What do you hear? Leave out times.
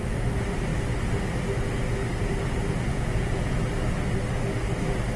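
Steady low hum and hiss of background noise, with no speech.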